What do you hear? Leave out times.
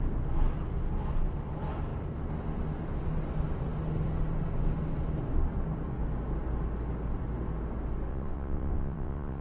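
Car driving along a road: steady engine and tyre rumble.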